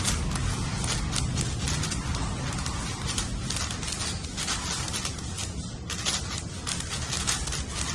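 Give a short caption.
A 6x6 speed cube being turned fast by hand: a dense, unbroken stream of plastic clicks and clacks as its layers are turned.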